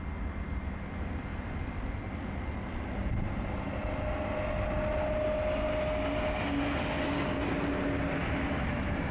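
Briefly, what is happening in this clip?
Outdoor vehicle or engine rumble with a steady low hum.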